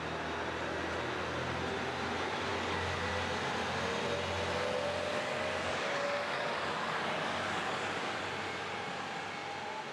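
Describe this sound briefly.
KiHa E130-series diesel railcar pulling away: its engine revs up under load and rises in pitch as it accelerates.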